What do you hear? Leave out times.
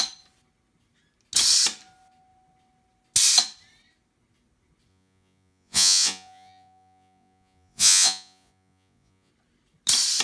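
Homemade pneumatic press's air cylinder being cycled through its air valve.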